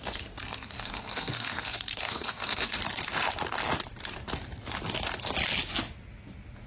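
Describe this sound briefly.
Plastic wrap torn off a trading-card blaster box and a foil card pack ripped open by hand.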